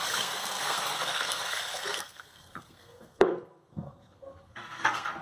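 Water poured from a plastic container into the empty plastic outer tub of an LG Turbo Drum washing machine, a steady splashing pour that stops about two seconds in. A single sharp knock follows a second later.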